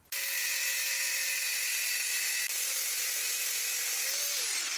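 High-speed electric power tool working metal: a steady high-pitched whine over a hiss. It starts suddenly, its pitch drops near the end, and it cuts off abruptly.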